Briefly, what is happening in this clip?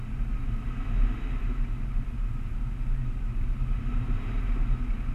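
A car driving, heard from a hood-mounted camera: steady engine and road rumble.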